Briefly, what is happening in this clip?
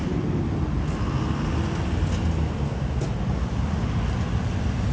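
Road traffic driving over a level crossing: car and truck engines running and speeding up as they pull away.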